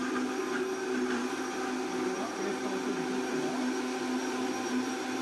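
Countertop blender motor running steadily at one pitch, grinding onions, cashews, tomato, coriander, mint and green chillies into a paste.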